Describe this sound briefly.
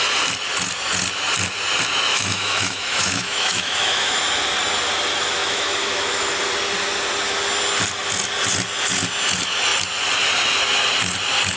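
Vacuum cleaner running with a steady whine, broken by irregular knocks and clatter against its hose.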